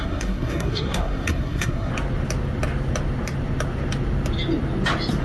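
Light ticks of a small container of dried mustard being tapped to shake the powder out into a measuring spoon, about four taps a second.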